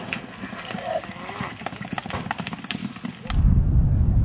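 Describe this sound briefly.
Horses breaking from metal starting gates.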